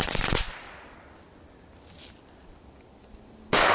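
Korsar-4 firecracker with effect crackling in a rapid string of sharp pops that stops about half a second in. After about three seconds of quiet it goes off with one loud bang near the end.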